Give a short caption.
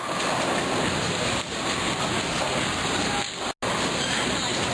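Dense, steady din of a busy bowling center: the rumble of balls rolling down many lanes and the clatter of pins.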